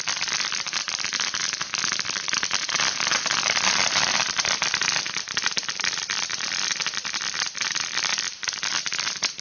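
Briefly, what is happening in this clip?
Ground fountain firework spraying sparks: a steady hiss with dense, fast crackling.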